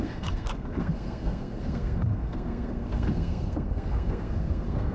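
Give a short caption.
Wind rumbling on the microphone over choppy waves lapping against a boat's hull, with scattered short knocks and slaps of water on the hull.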